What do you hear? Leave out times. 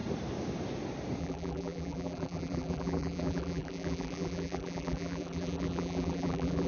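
Wind buffeting the microphone in a low rumble, over the wash of waves breaking and running up a sandy beach.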